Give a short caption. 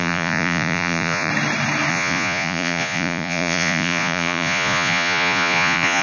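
Sodick die-sinking EDM machine at work: a steady electrical hum under an even hissing crackle as the copper electrode sparks in the dielectric fluid.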